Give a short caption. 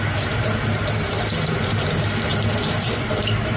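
Kitchen tap running into a stainless steel sink, the stream splashing over gloved hands as they rinse the faucet.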